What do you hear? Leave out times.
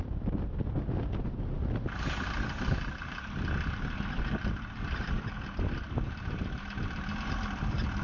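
ARO 4x4's engine running with a steady drone while driving.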